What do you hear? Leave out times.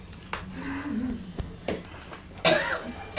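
Metal cooking pots, an aluminium kettle and a steel pot, knocking and clinking as they are set on and shifted over a wood fire, one knock leaving a short ring.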